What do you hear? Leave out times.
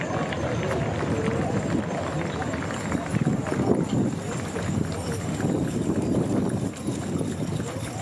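Hoofbeats of a team of Belgian heavy draft horses trotting on turf, with the clinking of their harness, mixed with people's voices.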